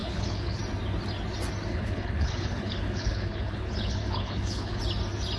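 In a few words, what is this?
bird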